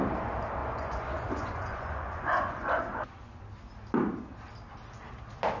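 A few short, sharp animal cries, a second or more apart, including a couple of brief whines; the sharpest comes about two-thirds of the way in.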